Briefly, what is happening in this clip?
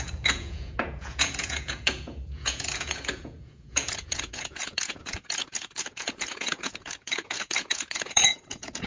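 Hand tools on a crankshaft pulley bolt.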